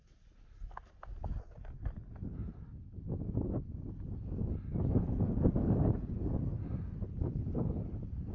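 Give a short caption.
Footsteps and scuffs on rock and snow, scattered and faint.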